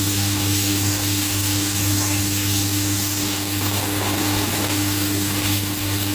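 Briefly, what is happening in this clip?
Vibratory bowl feeder running: a steady low hum from its vibrating drive under a dense, sizzling rattle of steel collets jostling in the bowl and along its track. The mix changes abruptly a few times.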